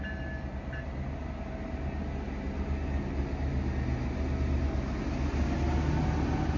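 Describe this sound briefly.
Locomotive horn blowing the grade-crossing signal, long, long, short, long, which warns that the train is nearing a road crossing. After it, the low rumble of the train grows steadily louder as it approaches.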